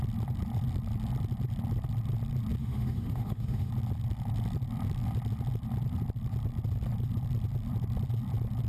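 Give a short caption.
Wind rushing over the microphone of a bicycle-mounted GoPro at road-race speed: a loud, steady low rumble.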